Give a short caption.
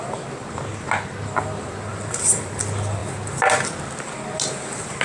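Scattered clicks and light knocks from hands handling an opened plastic hot glue gun housing and a small screwdriver.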